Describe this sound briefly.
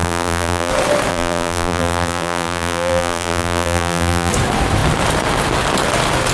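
Steady rain falling, raindrops pattering on surfaces close by.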